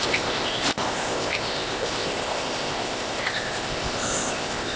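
Steady outdoor background hiss of a wet rural yard, with a few faint high bird chirps. The sound cuts out for an instant about a second in.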